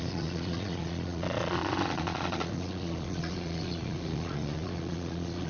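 Home aquarium's aeration and filter running: a steady low hum with water bubbling. About a second in, a louder gurgling burst lasts about a second.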